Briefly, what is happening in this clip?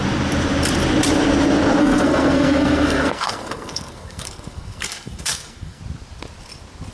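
Kick scooter wheels rolling over rough, cracked asphalt.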